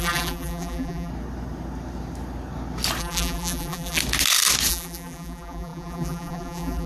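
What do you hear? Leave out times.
Gloved hands handling a nylon machete sheath: the fabric rustles and crinkles.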